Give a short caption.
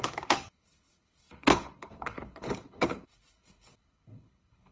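Plastic lipstick and lip-gloss tubes clicking and clattering against a clear plastic drawer organizer as they are picked up and set down, in a few short runs of taps with quiet gaps between.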